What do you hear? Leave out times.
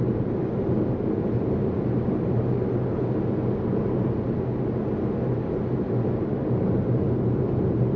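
Steady tyre and engine noise inside a moving car's cabin, a low even rumble that holds unchanged.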